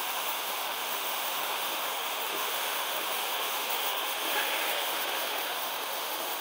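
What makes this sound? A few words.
stream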